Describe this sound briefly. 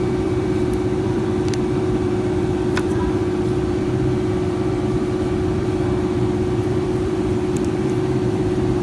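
A steady machine hum at one constant pitch.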